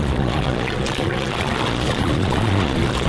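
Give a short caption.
Escort boat's engine running with a steady low drone, mixed with sea wash and wind on the microphone and a few light knocks.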